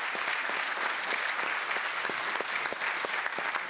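Theatre audience applauding a stage cast: steady, dense clapping.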